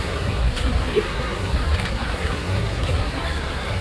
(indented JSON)
{
  "title": "refrath, saaler mühle, wellenbad - refrath, saaler mühle, mediterana, wellenbad",
  "description": "soundmap: refrath/ nrw\nrefrath, mediterana - wellenbad und pumpanlage, letzte badgeräusche vor dem umbau der alten hallenanlage im juli 2008\nproject: social ambiences/ listen to the people - in & outdoor nearfield recordings",
  "latitude": "50.97",
  "longitude": "7.14",
  "altitude": "93",
  "timezone": "GMT+1"
}